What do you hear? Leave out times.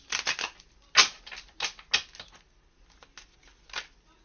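A tarot deck being shuffled by hand: a string of sharp card slaps and snaps at irregular intervals.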